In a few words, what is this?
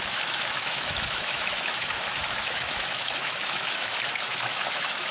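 stream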